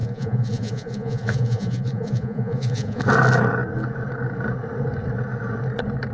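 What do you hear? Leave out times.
Bicycle ridden along a packed-snow trail: tyres rolling over snow make a steady low drone, with constant rattling and clicking from the bike, heard close up from a camera riding along with it.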